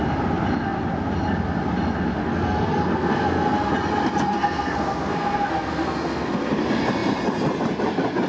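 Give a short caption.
Diesel freight train passing close by.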